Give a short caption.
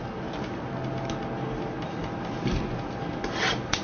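Scattered light taps, clicks and rustles of a cardboard Topps Chrome trading-card box being handled and opened by gloved hands, over a steady low hum.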